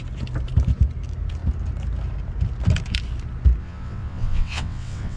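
Steady low rumble of outdoor noise, with a few light clicks and taps scattered through it.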